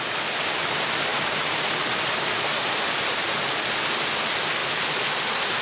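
Water pouring over the rim of a round pothole in a rock riverbed and falling into it: a steady, even rush.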